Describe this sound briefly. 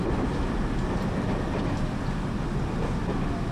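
Tobu 30000 series electric train heard from inside the car while running between stations: a steady rumble of wheels on rail, with a few sharp clicks as the wheels cross rail joints.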